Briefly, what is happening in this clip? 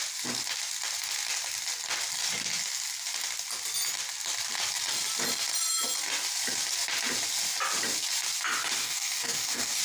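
Tempering of mustard seeds, dal and curry leaves sizzling in hot oil in a non-stick kadhai while a spatula stirs and scrapes it, with frequent short scraping strokes over a steady sizzle. Part way through, boiled rice has gone into the pan and is stirred through the tempering.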